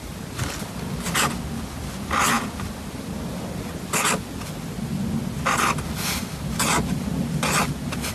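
Felt-tip pen strokes on paper: faint, short scratches about once a second as ticks and hearts are drawn.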